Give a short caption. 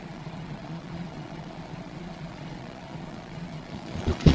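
A low, steady hum.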